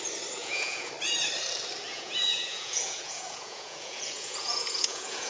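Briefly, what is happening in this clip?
Outdoor forest sound.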